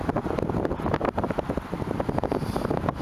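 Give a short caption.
Wind buffeting the camera's microphone: loud, uneven, gusty noise sitting mostly low in pitch.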